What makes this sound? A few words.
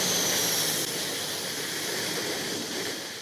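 motorcycle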